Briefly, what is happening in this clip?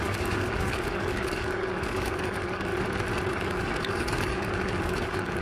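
Bicycle tyres rolling along a paved path, a steady hum with one constant low tone over rushing road noise.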